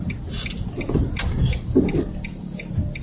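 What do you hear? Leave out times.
Car cabin noise while driving: a low engine and road rumble with irregular light clicks and rattles.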